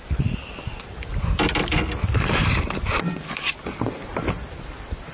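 Handling noise as a freshly caught bass is unhooked in a canoe: scattered clicks and knocks, a burst of rustling and scuffling about one and a half seconds in, and a sharp click about three seconds in.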